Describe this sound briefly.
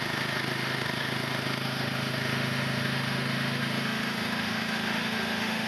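MK12 pump-set engine running steadily, its carburettor and vaporiser cleaned of the carbon and dirt that had stopped it from picking up speed.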